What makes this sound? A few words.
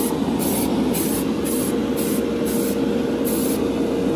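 spray can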